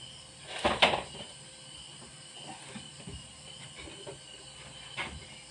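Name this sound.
wall panel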